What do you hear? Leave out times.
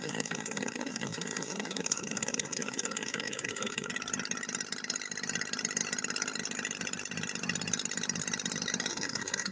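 Engine of a large radio-controlled aerobatic model airplane idling steadily while the plane is held on the ground.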